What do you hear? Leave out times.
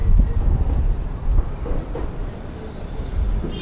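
Street traffic: a brief high-pitched horn toot.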